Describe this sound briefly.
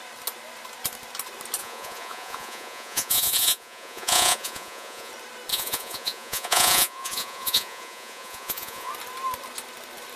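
Hand wire brush scrubbing the face of a car's front wheel hub in a few short, loud strokes, with light metallic clicks and taps of tools on the suspension parts in between.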